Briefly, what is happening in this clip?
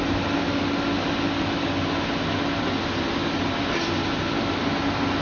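Diesel engine of a Hyundai Robex crawler excavator running steadily with a strong even hum, its pitch sagging briefly a few times as the hydraulics take load while the boom holds a chained-up metal container; a few faint knocks sound over it.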